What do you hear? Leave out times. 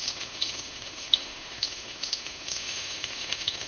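Banana halves shallow-frying in hot oil in an aluminium wok: steady sizzling, full of crackles and spits.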